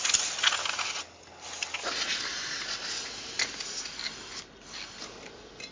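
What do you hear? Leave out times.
Laptop cooling fan being cleaned. First comes the light scratching of a brush over the fan and heatsink.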